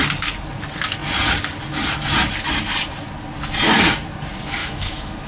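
Plastic cling wrap crinkling and rustling in short bursts as it is stretched and pressed around the rim of a ceramic bowl, with one louder rub about three and a half seconds in.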